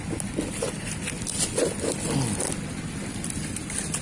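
Scattered light clicks and crackles of dry reed stalks and litter being shifted on the bank, with a brief short pitched sound a little under two seconds in.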